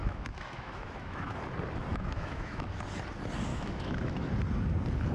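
Hockey skate blades scraping and carving on the ice during fast skating, with wind rushing over the helmet-mounted camera's microphone and a couple of sharp clacks.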